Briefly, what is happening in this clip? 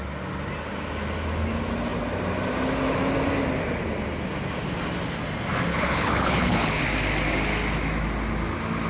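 Road traffic passing close by: car and motorcycle engines come and go, their pitch rising and falling as each one passes, over a steady low rumble.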